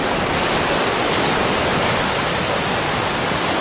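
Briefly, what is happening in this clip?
Steady, unbroken rushing of Mantokha Waterfall's water pouring down a rock face.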